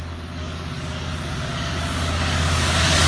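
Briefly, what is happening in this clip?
Diesel-hauled Amtrak passenger train approaching and passing at speed.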